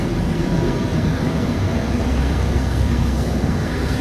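Steady low background hum of an indoor room, with a few faint thin steady tones above it and no distinct event.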